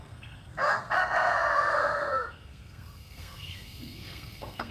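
A rooster crowing once, loud: a short opening note, then a long drawn-out note that falls away at the end.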